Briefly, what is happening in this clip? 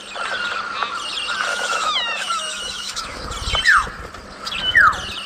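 A flock of budgerigars chirping and warbling in continuous chatter.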